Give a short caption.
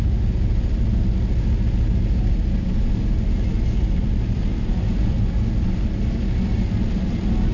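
Steady low rumble of a Range Rover Sport cruising on a wet highway, heard from inside the cabin: engine and tyre noise on the rain-soaked road.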